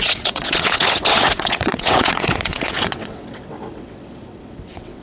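Plastic trading-card pack wrapper crinkling and tearing as gloved hands open it, a dense crackly rustle for about three seconds that then fades to a faint hush.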